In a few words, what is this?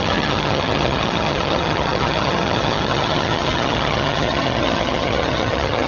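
truck engine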